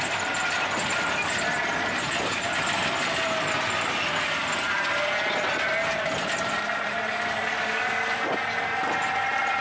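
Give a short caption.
Electric tricycle riding along a road, heard from inside its cabin: the motor whines in several tones that slowly rise and fall with speed, over road noise and the rattle of the cabin.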